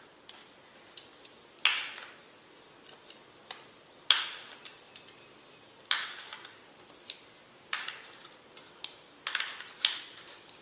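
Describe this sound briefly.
Grey subtraction-board strips being laid one by one into their tray.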